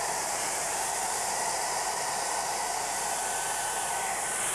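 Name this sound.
hair dryer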